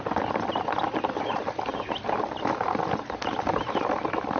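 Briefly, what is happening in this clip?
A flock of ducklings peeping in short, high chirps while their bills rapidly tap and scrape against a plastic basin as they eat feed, a busy, continuous patter of clicks.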